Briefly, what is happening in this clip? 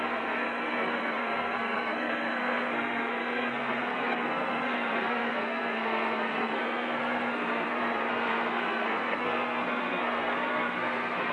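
Steady static-like hiss of cockpit noise coming through an aircraft headset intercom with the mic keyed open, with a faint low drone underneath.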